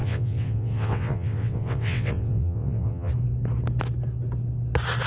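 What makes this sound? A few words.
coffee brewer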